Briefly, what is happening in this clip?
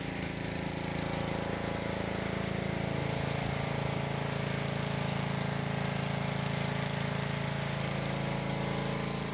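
Gas-engine pressure washer running steadily under load, with the hiss of the high-pressure water jet striking concrete.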